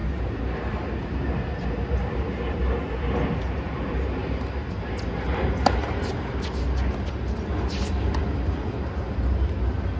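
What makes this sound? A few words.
tennis racket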